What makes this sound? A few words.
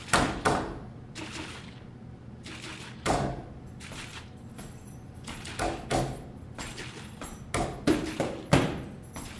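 thumps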